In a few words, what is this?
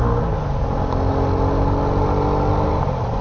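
motor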